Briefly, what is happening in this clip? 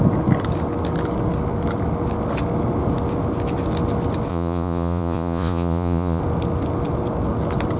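Two cats crunching dry kibble from bowls: a scatter of small, sharp crunches over a steady low background rumble with a faint constant hum.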